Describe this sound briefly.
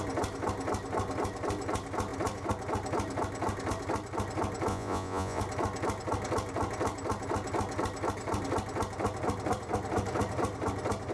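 Lanz Bulldog 35 hp single-cylinder two-stroke hot-bulb engine idling with a steady, regular beat, running again after many years standing.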